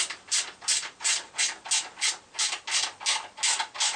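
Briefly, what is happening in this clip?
Ratchet wrench undoing a bolt on a motorcycle's air duct.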